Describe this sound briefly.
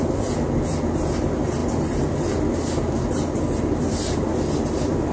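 Hands kneading and working flour into soft cookie dough on a floured countertop: faint, irregular rubbing and patting strokes over a low steady hum.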